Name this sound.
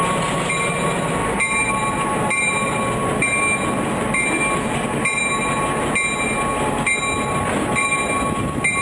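diesel locomotive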